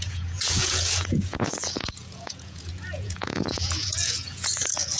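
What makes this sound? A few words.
grass rustling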